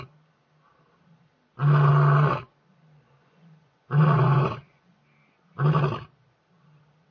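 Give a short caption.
A male lion's territorial roaring bout, meant to keep rival males away.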